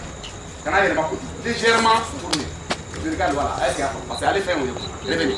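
Men's voices talking off and on, with crickets chirping in a steady run of short high pips in the background.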